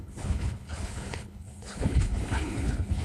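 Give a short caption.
Whiteboard duster rubbed back and forth over a whiteboard, wiping off marker writing in a run of irregular scrubbing strokes.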